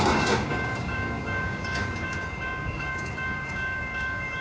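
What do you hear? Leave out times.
Intermodal freight train rolling past a grade crossing: a steady rumble of wheels and cars on the rails.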